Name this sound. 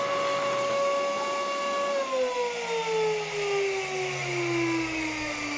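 grinder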